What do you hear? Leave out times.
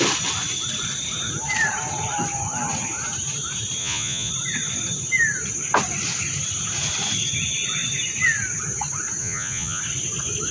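Outdoor ambience: a steady high-pitched insect drone with a fast run of repeated chirps beneath it and a few short, falling bird calls. Several sharp knocks cut through.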